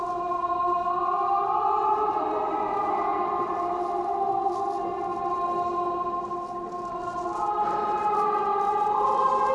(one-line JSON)
{"date": "2011-05-27 18:45:00", "description": "Moscow Immaculate Conception Catholic Cathedral Novus Ordo part2", "latitude": "55.77", "longitude": "37.57", "altitude": "152", "timezone": "Europe/Moscow"}